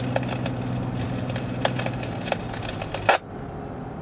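Mobile UHF ham radio's speaker: a short two-note beep, then crackling static with sharp clicks, and a loud burst of noise about three seconds in, over the car's steady road drone.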